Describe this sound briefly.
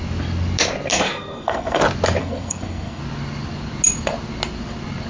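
A hammer taps a steel socket extension used as a drift, driving a floating wrist pin through a forged connecting rod and piston. A few scattered taps come first.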